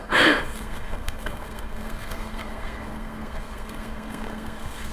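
Plastic-gloved hands prying apart a durian's spiky husk and pulling out a pod of flesh: scattered crackling clicks and glove rustling, with a louder rustle about half a second in, over a steady low hum.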